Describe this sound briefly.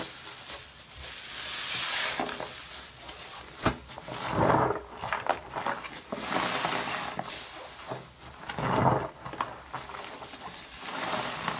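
A foam bath sponge loaded with shaving-cream lather, squeezed and rubbed by hand in a sink of soapy water: wet squishing and crackling foam, with several louder squelches.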